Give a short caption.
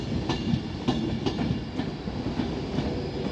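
Avanti West Coast Class 390 Pendolino electric train running past along the platform, its wheels giving a steady stream of clicks over the rail joints.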